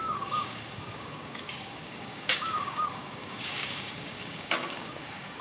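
A short warbling animal call, repeated three times a few seconds apart, over a faint steady hiss. A few sharp clicks come between the calls; the loudest, about two seconds in, is the loudest sound.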